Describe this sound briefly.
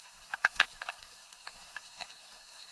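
Kayak running flooded whitewater: a faint steady rush of water broken by about ten sharp, irregular knocks and clicks from paddling against the plastic boat.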